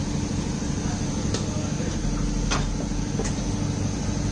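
Steady mechanical hum of workshop machinery, with a few sharp clicks and knocks as a motorcycle tyre is worked onto an alloy rim on a tyre-changing machine.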